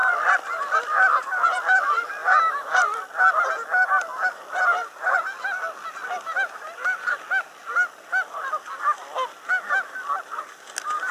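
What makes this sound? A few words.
goose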